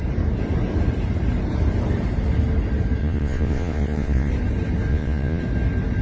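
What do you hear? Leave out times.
Freight train wagons rolling past on the rails, a steady low rumble.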